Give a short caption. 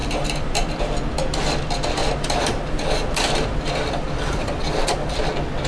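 Light, irregular clicks and ticks of 1.75 mm PLA filament being handled and pushed through a PTFE (Teflon) guide tube.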